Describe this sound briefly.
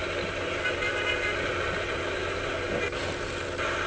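Steady city road traffic: cars, buses and motorcycles running in a busy stream, with a couple of short high beeps.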